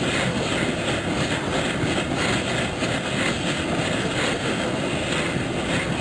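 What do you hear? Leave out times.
Oxy-acetylene torch flame burning with a steady rushing noise, heating seized, rusted Torx bolts red hot so they can be broken loose.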